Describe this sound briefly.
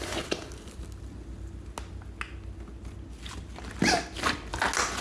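Hands kneading and pressing a large mass of thick, sticky slime: irregular crackling and popping as the slime stretches, folds and pulls apart under the fingers.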